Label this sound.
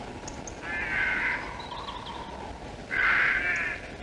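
crow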